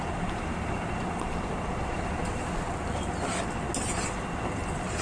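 Metal slotted turner stirring and scraping a thick chicken filling around a frying pan, with a few short scrapes and clinks against the pan, over a steady hiss.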